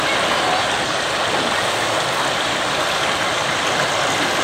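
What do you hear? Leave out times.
Shallow river water flowing steadily over a stony, weedy bed, an even rushing babble.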